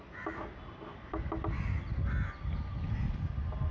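Chalk on a blackboard: a few sharp taps and short strokes in the first two seconds as an answer is written and boxed. A low rumble comes in underneath about a second in, and a bird calls faintly in the background.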